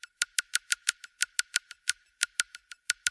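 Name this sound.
clicking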